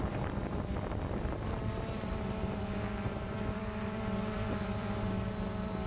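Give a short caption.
DJI Phantom quadcopter's motors and propellers buzzing steadily while it hovers, heard close from the camera on the drone itself.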